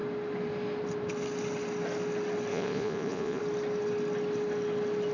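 Water poured from a plastic bucket into a plastic measuring pitcher, the splashing rush starting about one and a half seconds in. A steady hum runs underneath throughout.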